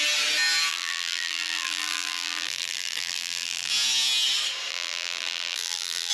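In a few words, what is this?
angle grinder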